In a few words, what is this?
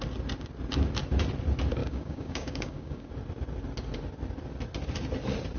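tap fittings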